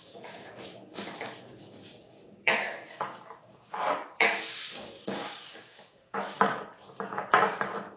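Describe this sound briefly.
A sheet of paper being folded and creased by hand: irregular rustling, crinkling and sliding of the paper, with sharp little clicks and taps against the table.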